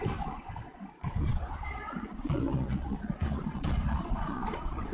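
Computer keyboard being typed on: irregular key clicks and a few duller knocks.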